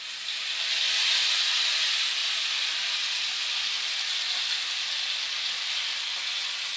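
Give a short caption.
Catfish frying in hot oil in a pan.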